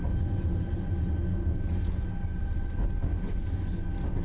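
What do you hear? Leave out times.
Cabin sound of an Alstom Citadis Dualis tram-train running along the line: a steady low rumble of wheels on rail, with a constant faint whine over it and occasional light clicks.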